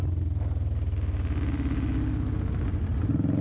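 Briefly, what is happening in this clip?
Motorcycle engine running at low road speed, its note rising and falling with the throttle, over steady wind rush.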